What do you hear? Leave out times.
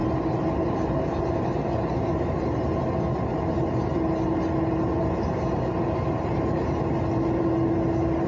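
Diesel truck cruising at steady highway speed, heard from inside the cab: an even engine and tyre drone with a constant hum.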